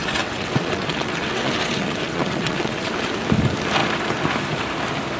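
Strong wind blowing, with a fine crackling running through it and a low gusty thump about three and a half seconds in.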